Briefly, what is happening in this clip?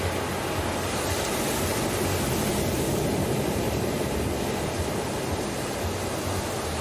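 Ocean surf breaking and washing up the shore.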